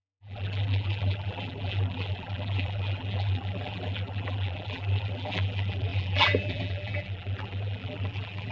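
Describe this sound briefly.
Onions, spices and grated carrots sizzling in oil in a large metal pot over a steady low hum, while a spoon now and then knocks and scrapes against the pot.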